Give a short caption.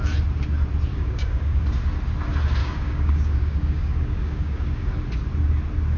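Tennis ball being struck by rackets and bouncing on a hard court during a rally.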